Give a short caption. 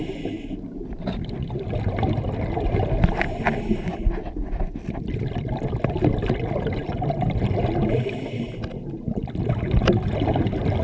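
Scuba diver breathing through a regulator underwater, heard through a GoPro housing.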